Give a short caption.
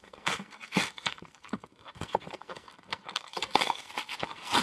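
Clear plastic blister packaging and cardboard backing of a Pokémon card pack crinkling and tearing as it is worked open by hand, in irregular crackles.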